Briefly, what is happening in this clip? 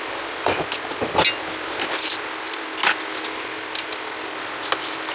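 Scattered clicks and knocks of a Vifa Oslo Bluetooth speaker's plastic housing, driver and circuit board being handled and set down on a work mat, over a faint steady hum.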